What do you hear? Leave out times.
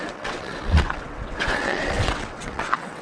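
A hiker's footsteps crunching across snow, with sharp taps in between.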